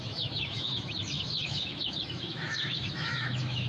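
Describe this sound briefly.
A chorus of many small birds chirping continuously.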